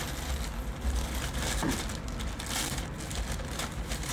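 Plastic mailer bag crinkling and rustling as it is handled and pulled open by hand, with a couple of louder crackles about two and three seconds in.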